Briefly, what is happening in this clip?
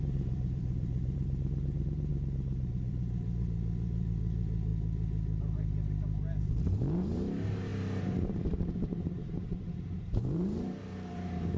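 Land Rover Discovery 2's swapped-in engine, heard close at the exhaust tip, starting up: a short burst of cranking.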